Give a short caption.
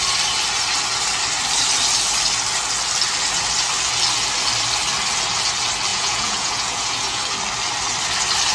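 Hot oil sizzling and crackling in a wok as chicken deep-fries.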